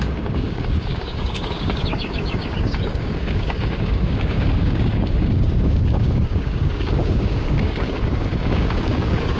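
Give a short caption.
Mountain bike riding over a stone-paved trail: wind buffeting the camera microphone and the tyres running over the stones, with scattered clicks and rattles from the bike.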